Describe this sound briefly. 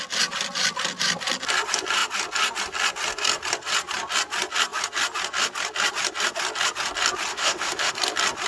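Hand saw cutting bamboo in fast, even back-and-forth strokes.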